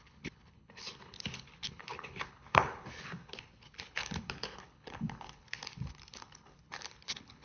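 Thin clear plastic zip bag crinkling as hands handle a watch dial inside it: a run of small crackles, with one louder click about two and a half seconds in.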